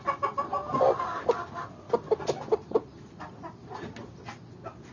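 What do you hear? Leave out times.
Chickens clucking on and off.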